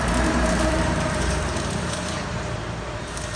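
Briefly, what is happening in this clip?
Angle grinder grinding a large steel pipe.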